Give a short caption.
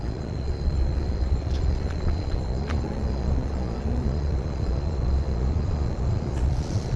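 Crickets chirring steadily at night in a thin, high, unbroken tone, over a steady low rumble.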